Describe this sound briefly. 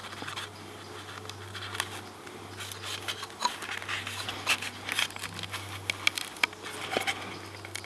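Lime bast fibres rustling and scratching against wood as they are worked and wound tightly round a wooden stick joint, with many small crackles and clicks. A steady low hum runs underneath.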